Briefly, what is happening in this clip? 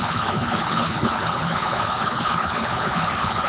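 Steady, high-pitched chorus of insects chirring, over a faint background hiss.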